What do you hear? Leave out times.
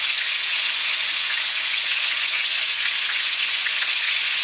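Floured salt-cod pieces shallow-frying in extra-virgin olive oil, a steady sizzle with no let-up.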